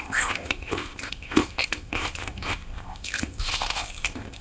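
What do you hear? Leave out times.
Close-miked chewing of flaky kouign-amann pastry: crisp crunches and crackles as the caramelised layers break, with wet chewing between.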